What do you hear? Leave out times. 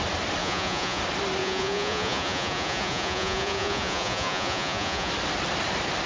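Heavy rain falling steadily, hissing on concrete and puddled water.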